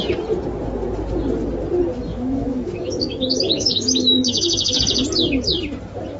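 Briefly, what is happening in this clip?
Pigeons cooing in low, overlapping calls.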